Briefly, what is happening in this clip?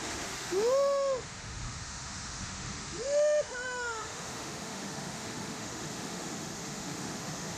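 The Cola de Caballo waterfall close up: a steady rush of falling water and spray against the microphone.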